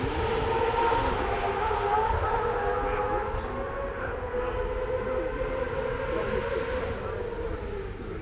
Jacksons Ln, Scarborough, UK - olivers mount road racing 2021 ...
bob smith spring cup ... F2 sidecars qualifying ... luhd pm-01 mics to zoom h5 ...